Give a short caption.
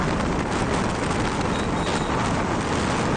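Steady loud rush of wind on the microphone mixed with the running and road noise of a moving vehicle.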